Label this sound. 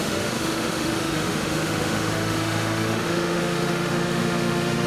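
lawnmower engine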